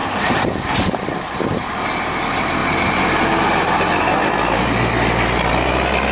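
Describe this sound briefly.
Caterpillar six-cylinder turbo diesel of a large applicator truck running under power.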